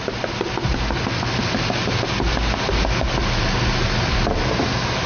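Shrimp sizzling in hot oil in a frying pan: a steady hiss with quick crackling pops of spitting oil, several a second at first and thinning out about three seconds in, over a low steady hum.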